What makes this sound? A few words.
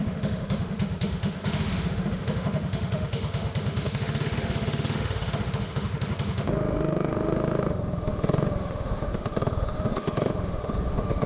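mini bike engine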